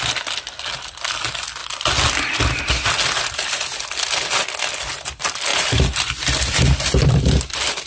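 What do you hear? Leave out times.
Packaging crinkling and rustling continuously as the contents of a subscription box are handled and unwrapped, with a few soft knocks of items being set down.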